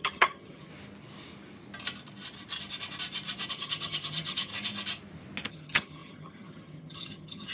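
Steel vernier caliper jaw scratching on an aluminium sliding-door track in rapid, even strokes, scribing a mark on the metal. There are a few sharp metal clicks as the tool touches the track.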